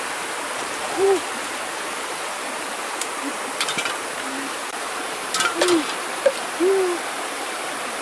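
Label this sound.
bird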